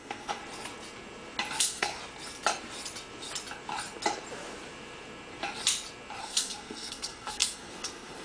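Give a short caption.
Upholstery scissors snipping through polyester Dacron batting, trimming off the excess.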